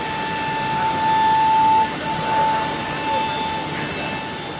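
Holztek RT1325V CNC router's spindle running with a steady high whine while the bit cuts through a wooden board, over the rushing noise of the cut. The whine drops out briefly about two seconds in, then comes back.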